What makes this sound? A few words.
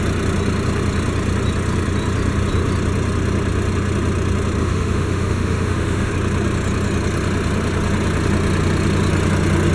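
tractor engine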